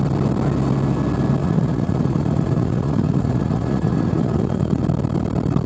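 Sightseeing helicopter's engine and rotor running steadily in flight, heard inside the cabin as a constant low drone.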